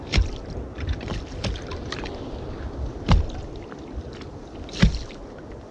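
Water slapping and rumbling against a small inflatable boat, with wind on the microphone, broken by three sharp knocks and a few lighter ticks from gear being handled in the boat.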